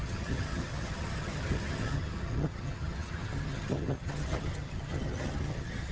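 Bus heard from inside while driving: a steady, low engine and road rumble, with a few short knocks about two and a half and three and a half seconds in.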